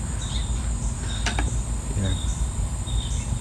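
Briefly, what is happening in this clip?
Evening chorus of crickets and other insects.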